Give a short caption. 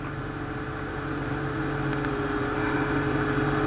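A steady mechanical hum with a constant mid-pitched tone over a low drone, slowly getting louder.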